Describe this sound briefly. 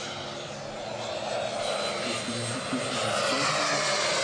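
Turboprop engine and propeller of a radio-controlled Pilatus PC-21 scale model on a low pass.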